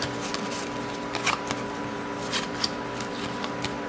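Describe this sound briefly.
Cardboard trading cards being flipped through by hand: irregular soft flicks and slaps as single cards are slid off the stack and tucked behind, over a steady background hum.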